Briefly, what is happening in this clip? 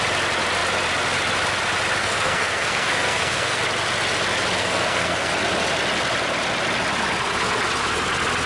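Homemade engine-driven wood chipper running steadily as scrap boards are fed into it: a constant engine drone under a dense, even noise of the machine at work.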